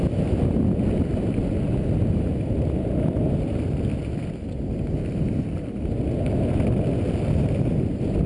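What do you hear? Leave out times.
Wind rushing over an action camera's microphone during a fast ski descent: a loud, steady low rumble that eases off briefly now and then, with a couple of short knocks.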